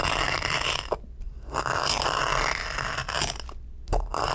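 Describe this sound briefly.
Kinetic sand crunching and grating as a glass dish is pressed down onto a sand-covered glass cup, grains grinding between the two glass surfaces.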